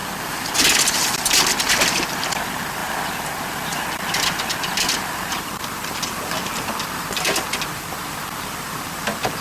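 Gear being handled in a small boat: several bursts of rustling, clicking and knocking over a steady hiss.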